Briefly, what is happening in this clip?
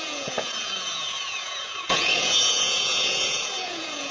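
Maktec circular saw cutting through wooden boards in a run of separate cuts, its motor whine falling in pitch as it winds down after several of them.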